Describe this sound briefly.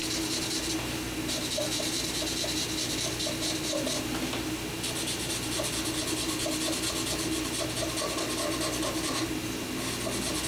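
Felt-tip marker scrubbing rapidly back and forth on the steel of a saw-blade knife blank, coloring in the edge bevel up to a scribed line as a guide for grinding. The scrubbing comes in four spells with brief pauses.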